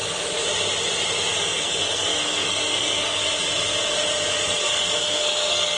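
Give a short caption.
CNC wood router spindle cutting into a wood board, a steady high-pitched whine over the cutting noise.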